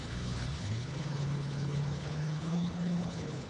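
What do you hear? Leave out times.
Jet ski engine running close beneath the rider.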